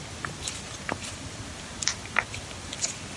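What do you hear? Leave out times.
Silicone push-pop fidget stick being pressed: bubbles pop one at a time as short, sharp clicks at irregular intervals.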